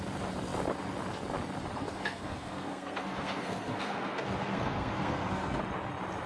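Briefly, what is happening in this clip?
Caterpillar hydraulic excavator working close by: its diesel engine runs steadily under load with a constant hum, and scattered knocks and scrapes come from the bucket working in rock.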